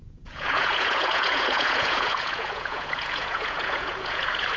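Sea water lapping and washing: a steady splashy wash that fades in about half a second in.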